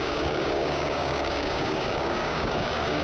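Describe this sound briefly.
Speedway motorcycles' single-cylinder methanol engines running loud.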